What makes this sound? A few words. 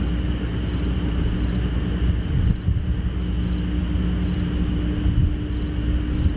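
ambient rumble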